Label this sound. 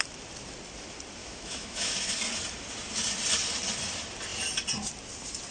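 footsteps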